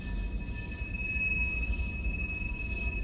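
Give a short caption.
Freight cars rolling past with a steady low rumble of steel wheels on rail and a thin, steady high-pitched wheel squeal.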